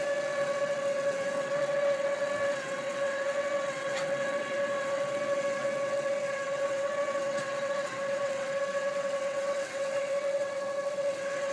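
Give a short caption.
Toy bubble machine's small fan motor running with a steady whine.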